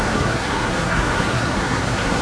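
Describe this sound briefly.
Low, steady machinery hum with a few faint steady tones, unchanging throughout.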